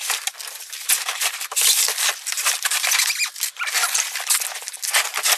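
Foam packing and cardboard squeaking, scraping and rustling as a foam-wrapped electric bike is lifted out of its shipping box. The sounds are a dense run of irregular scrapes.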